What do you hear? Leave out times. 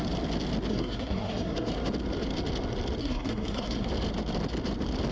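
Steady outdoor noise of road traffic with wind on the microphone, and now and then a passing vehicle's engine note sliding up or down.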